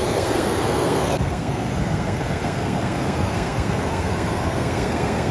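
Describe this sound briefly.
Water pouring through the arched sluice openings of a weir and churning in the channel below: a steady, dense rush of falling water.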